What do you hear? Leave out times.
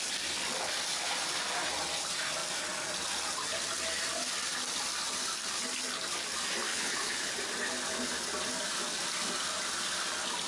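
Water from a hand-held shower head spraying steadily into a bathtub, splashing over a wet cat and into the bathwater.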